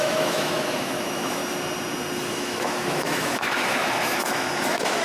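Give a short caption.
A hockey goaltender's skates and pads scraping and thudding on the ice during butterfly and push drills.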